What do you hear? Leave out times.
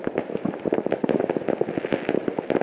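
Many fireworks bursting at once across a town: a dense, unbroken crackle of overlapping bangs and pops with no pause.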